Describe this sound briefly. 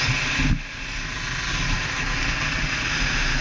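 TM KZ 125cc two-stroke shifter kart engine running under way, heard onboard with wind on the microphone.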